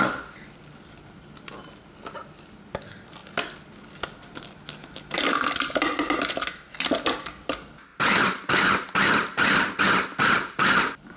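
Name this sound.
food processor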